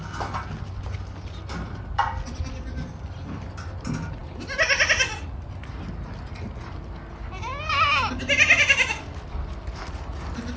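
Yemeni goats bleating: a wavering bleat about four and a half seconds in, two more around seven and a half to eight and a half seconds in, and another near the end.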